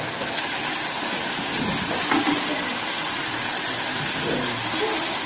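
Hot oil sizzling steadily in a frying pan around ground-beef and cabbage patties, fading out near the end.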